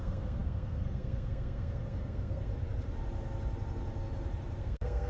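Steady low rumble of a semi truck's engine and road noise heard from inside the cab while driving on the highway. The sound drops out for an instant about four and a half seconds in.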